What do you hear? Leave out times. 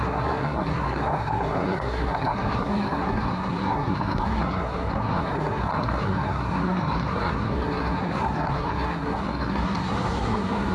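Honda 2 hp single-cylinder four-stroke outboard motor running steadily at a constant throttle, driving the small boat along.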